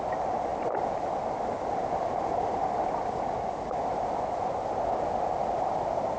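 Steady rush of a shallow river running over stones, with two brief sharp sounds, the louder about half a second in and a smaller one about three and a half seconds in.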